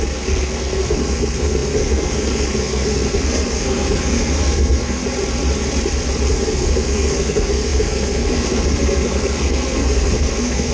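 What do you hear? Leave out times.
Whirl-A-Way flat surface cleaner running on block paving: high-pressure jets from its spinning spray bar hiss against the surface under the housing, over the steady drone of the pressure washer.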